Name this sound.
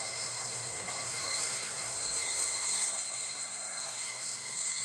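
table saw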